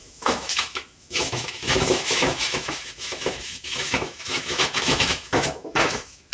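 Paper and packaging rustling as things are handled in a cardboard box, with scattered soft taps and a single sharp knock near the end.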